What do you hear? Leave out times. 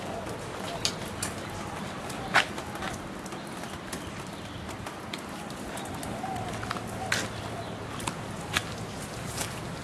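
Footsteps on a concrete yard.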